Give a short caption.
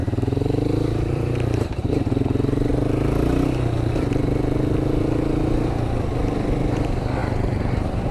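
Honda motorcycle's engine running as the bike rides along.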